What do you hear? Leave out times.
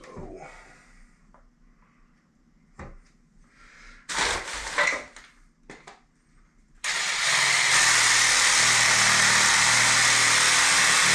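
A power tool cutting PVC pipe.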